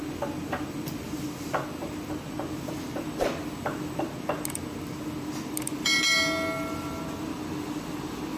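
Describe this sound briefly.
Steady low hum and rattle of a bakery's conveyor oven and machinery, with scattered light clicks and knocks in the later part.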